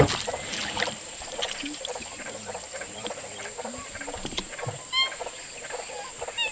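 Open-air boat ambience: a steady high thin whine under scattered small clicks and taps, with a sharp knock just after the start. A short bird call comes about four and a half seconds in, and a brief second call comes near the end.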